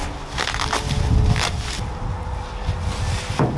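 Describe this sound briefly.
Clear plastic packaging crinkling and crackling irregularly as a large plastic sheet stencil is unwrapped and pulled out.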